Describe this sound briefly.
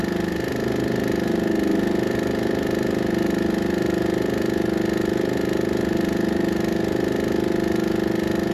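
16mm film projector running: a steady motor hum with a fast, even clatter from the film mechanism underneath.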